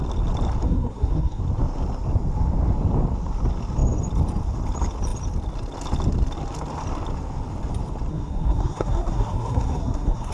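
Mountain bike rolling fast down a rocky dirt trail: a continuous rumble of knobby tyres over gravel and wind buffeting the microphone, with scattered clicks and rattles from the bike over the bumps.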